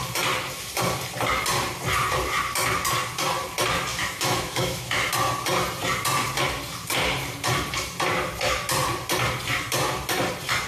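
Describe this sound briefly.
Metal spoon stirring and scraping in a small pan of tempering frying in oil on a gas stove.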